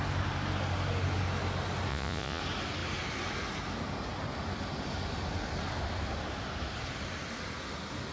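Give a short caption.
City street traffic in the rain: a steady hiss of wet road and rain with cars passing.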